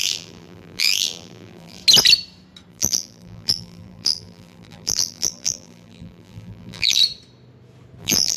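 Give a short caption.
Lovebird calling.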